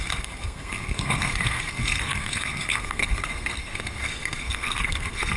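Mountain bike rolling over loose stones: irregular clicks, knocks and rattles from the tyres and frame, over a low rumble.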